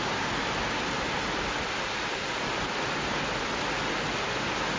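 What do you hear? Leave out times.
Heavy thunderstorm rain falling steadily, an even wash of downpour noise with no thunder.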